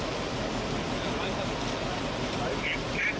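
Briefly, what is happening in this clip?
Scattered distant voices calling out over a loud, steady background noise.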